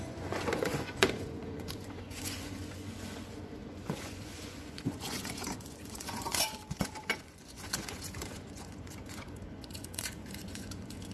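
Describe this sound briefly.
Metal tricycle parts clinking and knocking against each other as they are handled in a cardboard box, with plastic wrap crinkling and cardboard rustling.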